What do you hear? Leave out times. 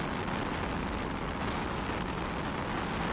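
Loud, steady wind rush on the microphone of a TVS Raider 125 motorcycle riding near its top speed, about 108 km/h, with cloth flags on the handlebar flapping and the single-cylinder engine running at high revs underneath.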